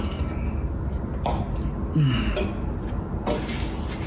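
A short, low burp about two seconds in, among a few faint clicks.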